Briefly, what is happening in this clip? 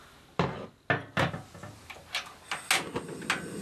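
A few clanks of a metal kettle being handled and set down.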